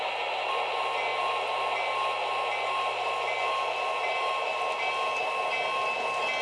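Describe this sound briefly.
O-gauge three-rail model train running along the track: a steady whir of the motor and rolling wheels.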